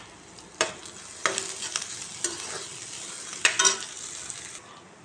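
Chopped onion, garlic and cumin sizzling in hot oil in a metal kadai, the tempering stage of a dal fry, while a metal spatula stirs and scrapes against the pan. There are sharp scrapes and knocks every second or so, and the sizzle drops away about a second before the end.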